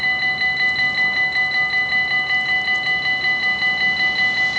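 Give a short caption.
Dutch level-crossing warning bells ringing in a fast, even stroke, a bright metallic ring sounding as the crossing is closed for an approaching train.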